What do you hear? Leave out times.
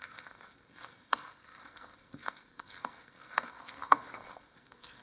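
A metal spoon stirring orzo salad in a stainless steel mixing bowl.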